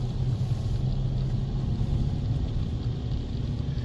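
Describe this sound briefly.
Car driving uphill, heard from inside the cabin: a steady low rumble of engine and tyres that swells now and then, with faint light clicks and rattles from inside the car.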